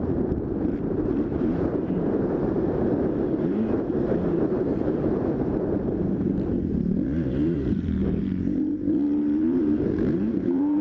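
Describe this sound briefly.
Motocross bike engine under race throttle, heard close up from on the bike, its revs rising and falling over and over with throttle and gear changes.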